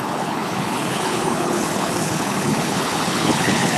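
Steady hum of distant road traffic.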